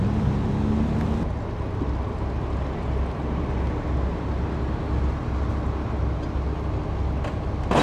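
An engine running steadily with a low, pulsing rumble. A hum drops away about a second in, and a sudden loud clunk comes near the end.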